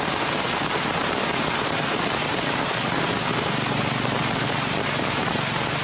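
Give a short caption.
Heavy rain falling steadily, an even, dense hiss.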